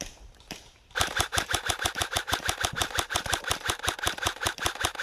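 Airsoft rifle firing on full auto: a rapid, even stream of shots starting about a second in and lasting close to five seconds.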